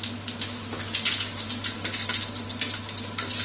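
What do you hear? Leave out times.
Wire spider strainer clinking and scraping against a wok as fried chicken wings are lifted out of the oil, over a light sizzle of frying oil. Under it runs a steady low electrical hum.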